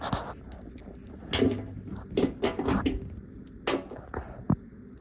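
Scattered short clicks and knocks of bolts being taken out and the metal lower access panel of a front-loading washing machine being worked loose.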